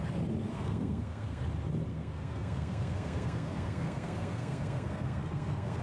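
Classic cars driving slowly past one after another, their engines running with a deep, low note; one engine's pitch rises briefly about half a second in.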